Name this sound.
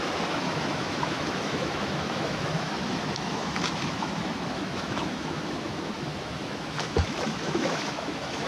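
stream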